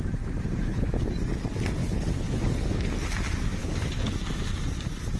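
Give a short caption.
A moving vehicle's steady road and wind rumble, with wind buffeting the microphone.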